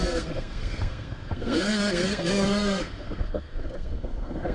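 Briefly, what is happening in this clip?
85cc two-stroke dirt bike racing: the engine revs up and drops off over and over as the throttle is opened and closed through the gears, with a constant rush of noise underneath.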